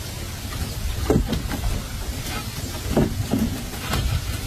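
Steady low rumble, with scattered light knocks and rustles from a muddy mesh fish trap being lifted and handled.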